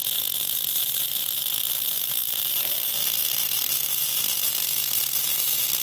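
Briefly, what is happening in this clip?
MIG welding arc crackling steadily as one bead is run on a steel pipe post.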